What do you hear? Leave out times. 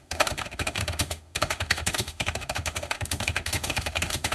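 Continuous typing on an iMAGiC G-Keyboard II Echo plunger-switch keyboard.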